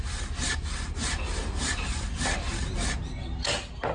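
Handsaw cutting wood in steady, even strokes, then two sharp knocks of a hammer striking wood near the end.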